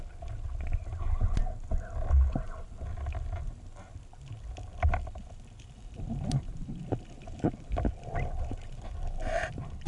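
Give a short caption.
Underwater handling noises from a speargun and a speared fish.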